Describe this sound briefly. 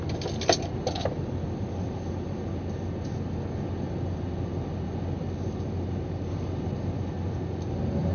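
Scania R500 truck cruising at motorway speed, heard from inside the cab: a steady low drone of engine and road noise.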